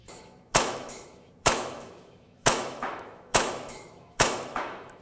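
Tokyo Marui Hi Capa 5.1 gas blowback airsoft pistol, original version, firing five shots on green gas about one a second. Each shot is a sharp crack of gas and cycling slide with a short echo after it.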